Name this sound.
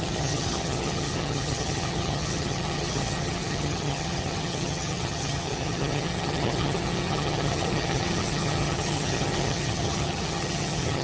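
gas torch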